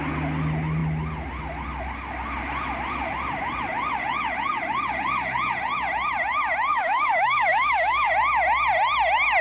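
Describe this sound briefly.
Emergency vehicle sirens on the fast yelp setting.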